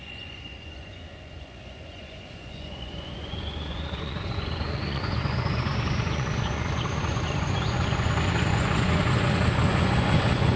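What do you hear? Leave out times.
Diesel locomotive working towards the listener under power. Its turbocharger whistle holds a steady high note.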